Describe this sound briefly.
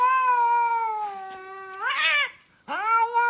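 Domestic cat yowling.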